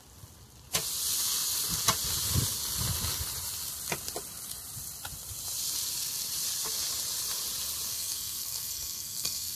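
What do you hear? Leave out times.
Meat sizzling on a charcoal grill.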